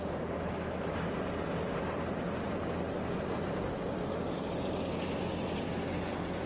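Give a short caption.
Old Nissan Patrol 4WD driving along an unsealed dirt road: a steady engine drone with tyre and road rumble.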